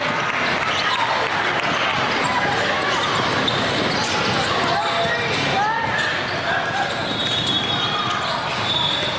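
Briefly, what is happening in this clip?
Basketballs bouncing on portable hardwood courts over a steady babble of many voices in a large, echoing hall, with short high squeaks now and then.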